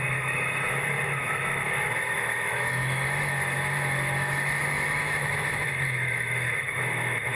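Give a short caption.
Dirt-track Sportsman modified race car's V8 engine heard from inside the car at race pace.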